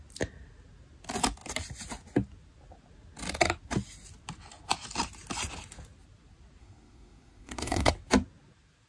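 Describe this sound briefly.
Small scissors snipping slits into card to free the glue flaps of a box blank: faint, quick snips in several short groups, with pauses between them.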